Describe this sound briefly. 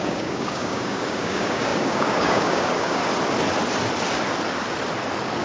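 Sea water rushing and sloshing around a camera in the water.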